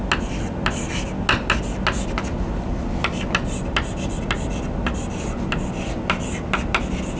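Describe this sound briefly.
Chalk on a blackboard as words are written: a faint string of short, sharp taps and scratches, irregularly spaced.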